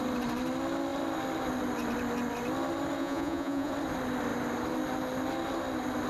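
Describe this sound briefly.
Brushless motors (DYS 1806) of a mini FPV quadcopter spinning 6x4.5 propellers: a steady whine whose pitch drifts up and down with the throttle.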